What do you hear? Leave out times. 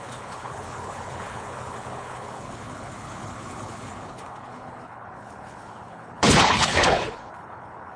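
A steady, noisy background with a faint hum.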